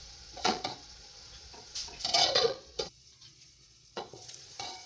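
Tomato-onion masala frying and sizzling in a kadhai, with a ringing clatter a little after two seconds in as a glass lid with a steel rim is set on the pan. The sound drops sharply for about a second after a click near three seconds in.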